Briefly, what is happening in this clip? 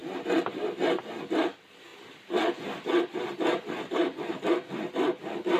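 Hand panel saw cutting through a thin plywood sheet in quick, steady back-and-forth strokes, the teeth rasping through the wood.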